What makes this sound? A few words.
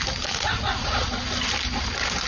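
chicken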